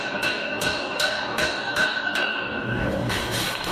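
A hardwood wedge being driven into the eye of an axe head with seven quick, even blows, each with a brief metallic ring. About three seconds in, a handsaw starts rasping through the wedge's protruding end.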